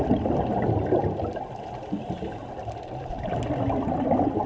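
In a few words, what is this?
scuba bubbles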